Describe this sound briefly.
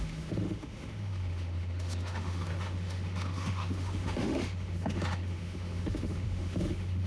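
Mouth noises of people eating in a car: chewing and small clicks.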